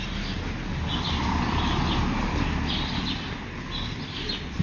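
City street ambience: small birds in the street trees chirping again and again, over a low steady hum of traffic that swells and fades in the middle.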